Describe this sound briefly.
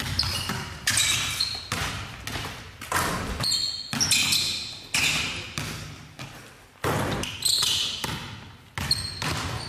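A basketball being dribbled hard on a gym floor, knocks coming irregularly and echoing in the hall, with short sneaker squeaks.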